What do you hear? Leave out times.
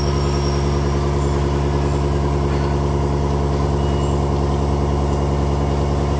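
2005 Cincinnati V5-3000 CNC mill cutting into a metal plate: a loud, steady machining hum.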